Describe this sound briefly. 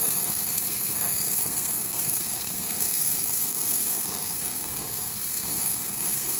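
Baby octopus sizzling on a hot barbecue grill's grates, a steady hiss, with a few light clicks of metal tongs against the grate.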